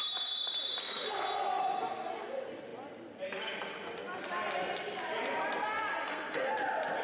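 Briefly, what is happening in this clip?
A basketball being dribbled on a hardwood court, a run of sharp bounces that echo through a large gym, with players and spectators calling out over it.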